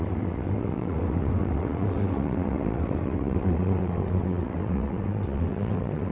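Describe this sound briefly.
Steady low rumbling drone with a faint hiss over it, holding at an even level throughout. A couple of faint clicks come through.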